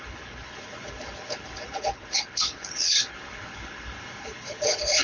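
A knife cutting a piece out of baked bread in a cast-iron skillet: a few short scrapes and clicks of the blade, most of them about two to three seconds in and a few more near the end.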